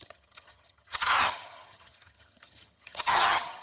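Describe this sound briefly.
Brown packing tape being pulled off a handheld tape dispenser and pressed onto a plastic-wrapped parcel.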